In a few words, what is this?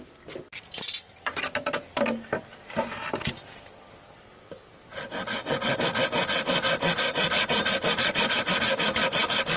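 hand saw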